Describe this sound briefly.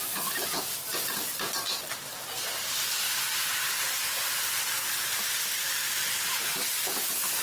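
Pieces of fried pork and onions stir-fried in a wok: steady sizzling.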